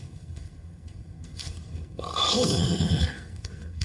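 A horse neigh, about a second long, with a wavering pitch, starting about two seconds in.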